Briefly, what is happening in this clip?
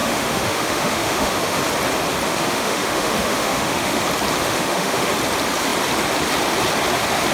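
Shallow, fast river running over a gravel and stone bed: a steady, even rush of flowing water.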